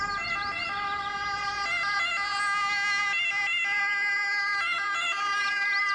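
Siren of an Italian Red Cross Mercedes-Benz Sprinter ambulance on an emergency run. The high tones are held steady and step in pitch now and then.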